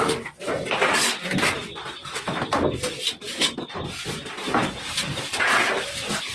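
A plastering trowel scraping and patting sand-cement mortar onto a concrete beam, in irregular strokes with small knocks.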